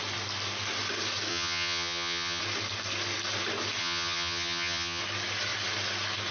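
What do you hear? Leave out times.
Potato and aubergine curry simmering and sizzling in a non-stick pan with freshly added water.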